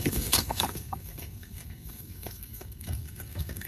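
Chickens pecking at dried black soldier fly larvae, an irregular run of quick taps.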